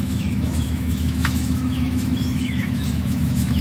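A steady low mechanical hum like a distant engine or motor runs throughout. Over it, small birds chirp in short calls several times, and a few sharp clicks come from red amaranth stems being cut on a boti blade.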